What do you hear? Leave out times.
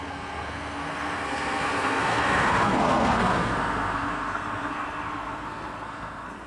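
A Honda sedan drives past.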